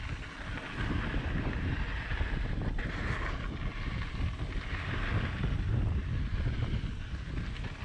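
Wind buffeting the microphone of a handlebar-mounted camera on a mountain bike descending a dirt trail, over a steady rumble of tyres rolling on dirt.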